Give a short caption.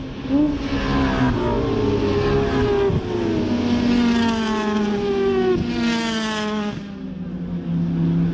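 Race cars accelerating hard past the trackside, one after another, their engine notes climbing through the gears and dropping at each upshift, with several cars overlapping at times.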